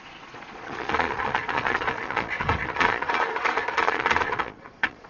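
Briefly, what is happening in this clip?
A frying pan of tortellini in tomato sauce is shaken back and forth on a portable gas stove, rattling on the pan support while the sauce sizzles.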